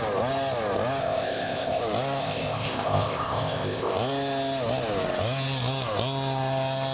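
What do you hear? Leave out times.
Small two-stroke engines of large-scale gas RC cars racing, revving up and down over and over as they speed up and slow around the track, their pitch climbing and falling and at times overlapping.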